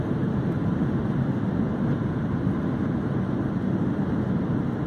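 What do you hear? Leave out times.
Loud, steady rush of jet engine and airflow noise heard inside an airliner cabin during the landing roll down the runway.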